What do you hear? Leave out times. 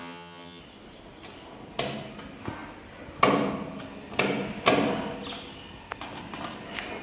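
Scattered knocks and clicks of a screwdriver and a plastic wall-socket plate being handled while the socket is fitted to its wall box. There are about eight sharp clacks.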